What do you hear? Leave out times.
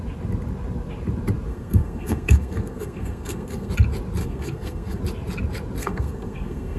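Screwdriver turning small tapered screws into the metal plate of a Mikuni BN-series diaphragm carburetor: faint, irregular clicks and scrapes of the blade in the screw heads and of metal parts being handled.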